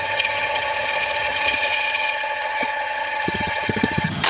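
Steady workshop hum of several pitches with a few light clicks from parts being handled. Near the end the hum cuts off abruptly, and a short loud rustling clatter follows.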